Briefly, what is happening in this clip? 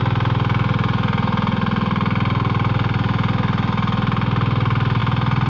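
Engine of a walk-behind power tiller running steadily.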